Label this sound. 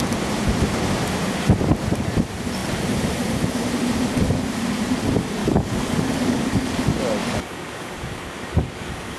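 wind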